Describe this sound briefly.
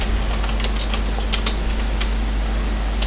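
Computer keyboard typing: irregular, sparse key clicks as a short command is entered, over a steady low electrical hum.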